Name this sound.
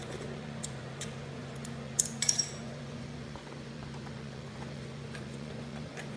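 air filter housing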